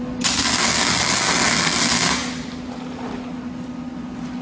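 MIG welder arc running for about two seconds, laying a weld on the sheet-steel wheel tub. It starts about half a second in and cuts off abruptly.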